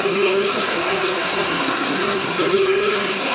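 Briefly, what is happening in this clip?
Workhorse upright vacuum cleaner running steadily with its brush roll turning, pushed slowly across carpet: an even whir with one constant hum tone.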